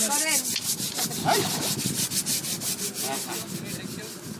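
An elephant's hide being scrubbed by a mahout in the river: rapid, regular rasping strokes against the rough skin. A single sharp click just under a second in.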